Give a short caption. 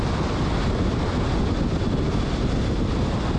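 A vehicle driving fast along a gravel road: steady tyre and road noise mixed with heavy wind buffeting on the microphone, and a faint steady high whine.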